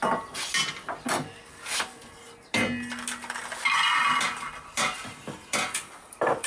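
Metal pans and enamel basins clanking as they are handled and set down on a wooden table, a string of separate knocks, one of which rings on briefly about two and a half seconds in. Around the middle comes a short, denser rattling scrape.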